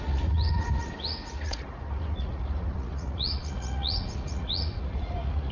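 A bird calling in short rising chirps, in quick runs of two or two and a half, about a half seconds in and again around the middle, over a steady low rumble that swells briefly near the start.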